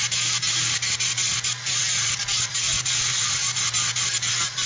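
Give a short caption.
Abrasive sanding of rusted steel Vise-Grip pliers: a steady scratchy hiss broken by many brief dips, over a steady low hum.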